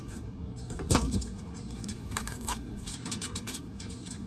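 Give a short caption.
Scattered light clicks and taps of a plastic spice jar being opened and shaken, chili powder sprinkled over a fish on aluminium foil.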